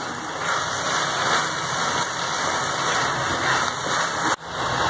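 Grated coconut, milk and sugar mixture sizzling steadily in a nonstick pan over a high gas flame as it is stirred with a silicone spatula, the sugar melting into it. The sizzle breaks off for an instant about four and a half seconds in.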